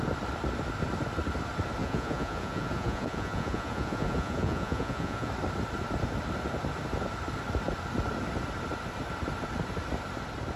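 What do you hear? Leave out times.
Car air-conditioning blower pushing cold air out of the center dash vent: a steady rush of air with buffeting on the microphone and a faint steady whine.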